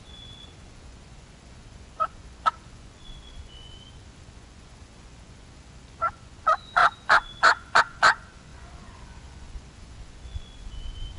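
Wild turkey calling: two short, sharp clucks, then a few seconds later a run of seven loud, sharp yelps, about three a second, growing louder.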